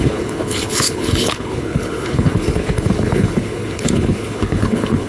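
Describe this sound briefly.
Footsteps crunching through deep fresh snow in an uneven walking rhythm, with a few sharp clicks in between.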